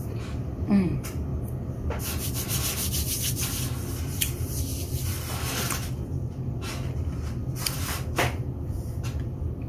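Irregular rubbing and scraping sounds close to the microphone over a steady low hum, with a short falling vocal hum about half a second in.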